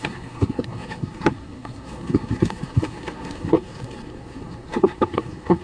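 A cloth rubbing over the plastic housing of an Arno Optimix Plus blender base, with scattered light taps and knocks as the base is handled, a small cluster of them near the end.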